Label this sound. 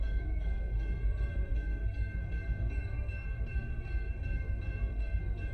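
crossing bell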